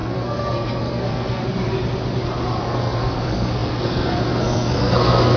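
A steady low hum under a continuous rushing noise, slowly growing louder.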